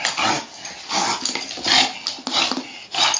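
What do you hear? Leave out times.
English bulldog growling as it plays with and mouths a red rubber Kong toy, with many sharp clicks and knocks.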